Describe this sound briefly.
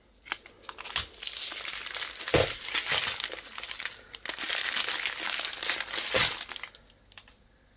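Clear plastic strip-packs of diamond-painting resin drills crinkling as they are handled and turned, in several bursts with short pauses between them, with a few sharp clicks.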